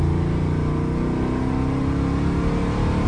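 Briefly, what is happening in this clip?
A 2005 Dodge Ram's 5.7-litre Hemi V8 accelerating hard, heard from inside the cab.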